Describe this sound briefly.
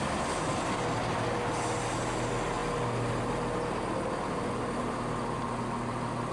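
Turbostar diesel multiple unit running through the station, its engine hum and wheel noise swelling as it nears. It holds steady and loud as the carriages pass.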